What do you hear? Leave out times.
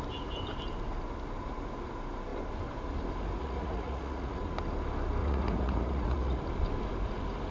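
Steady road and engine rumble heard from inside a car cruising on a highway.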